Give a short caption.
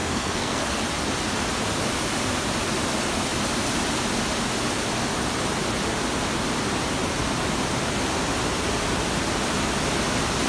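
Underground waterfall rushing inside a cave.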